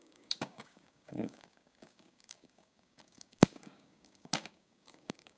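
Plastic crinkling and tearing as a security seal strip is peeled off a Blu-ray case, in a string of separate sharp crackles and clicks, the loudest snap about three seconds in.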